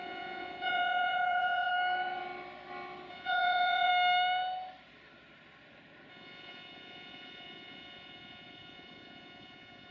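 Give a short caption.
Multi-tone air horn of diesel locomotive 64-1125-5.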